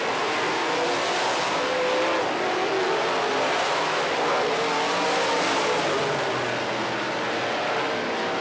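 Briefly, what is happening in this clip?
Several dirt modified race cars with V8 engines running laps together. Their engine notes overlap and rise and fall continuously as the cars go around the track.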